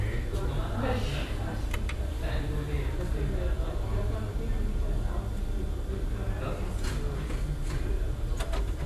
bankautomat, kontoauszugdrucker und kundenbetrieb, morgens
soundmap nrw:
social ambiences/ listen to the people - in & outdoor nearfield recording
siebenmorgen, sparkasse